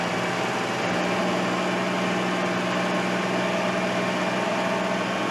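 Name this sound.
car engine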